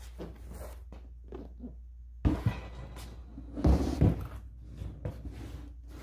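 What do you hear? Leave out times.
A large cardboard box being handled on a wooden dresser: a few knocks and thumps as it is tipped and set down.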